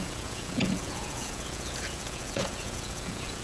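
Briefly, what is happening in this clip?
A handful of sharp clicks and light knocks as a plastic shotgun shell and wad are handled and seated in a homemade shell-loading press on a wooden block.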